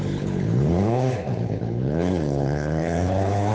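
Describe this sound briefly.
Rally car engine revving hard under acceleration as the car approaches and passes.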